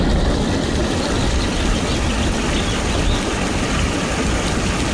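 Wind buffeting the microphone: a steady, unevenly fluttering low rumble with a hiss above it and no distinct event.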